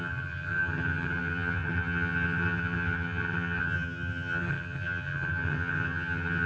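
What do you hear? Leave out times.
Trophylite off-road race truck running hard at speed.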